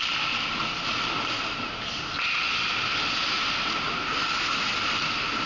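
Steady hissing background noise of an indoor ice rink during a hockey game, with skates scraping on the ice; it turns louder suddenly about two seconds in.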